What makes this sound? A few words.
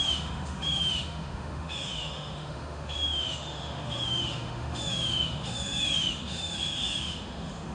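bird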